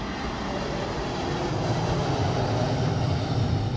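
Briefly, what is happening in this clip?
Boeing 737 jet airliner taking off at full thrust and climbing overhead.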